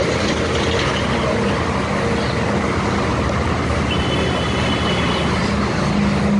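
Steady background of road traffic with a vehicle engine hum that grows a little louder near the end, and a faint high tone for about a second around the middle.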